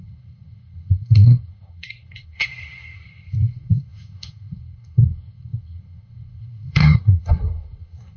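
Chocolate truffles and a knife handled on a ceramic plate: scattered soft taps and clicks, one with a brief ring about two and a half seconds in, then a cluster of crackles near the end as the knife cuts through a praline truffle's chocolate shell.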